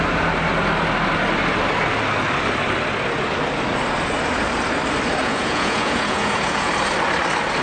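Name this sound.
tractor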